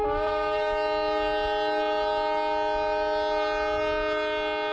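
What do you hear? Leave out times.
Many ship horns blowing at once from the vessels moored in the harbour, as a salute.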